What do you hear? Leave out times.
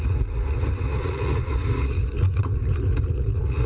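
Mountain bike rolling fast over a dirt trail: a loud, steady low rumble of wind and tyre noise on a camera mounted by the front wheel, with frequent clattering knocks from the bike over bumps.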